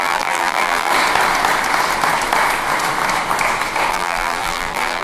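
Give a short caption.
Audience applauding.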